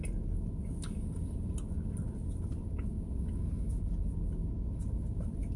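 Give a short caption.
People chewing pizza, with small irregular mouth clicks over a steady low hum.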